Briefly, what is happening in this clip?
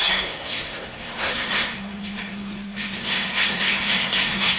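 Hacksaw cutting through a white PVC pipe.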